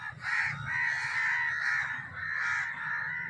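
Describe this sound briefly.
Many crows cawing at once, their calls overlapping into a continuous chorus.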